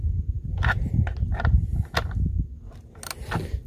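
Metal socket clicking and scraping against the double-nutted bar-stud nuts of a Stihl chainsaw as the stud is turned in by hand: a string of irregular sharp metallic clicks over a low rumble.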